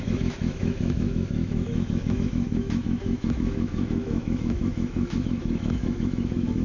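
Kawasaki ZX-6R 636's inline-four engine idling steadily, with a few faint clicks over it.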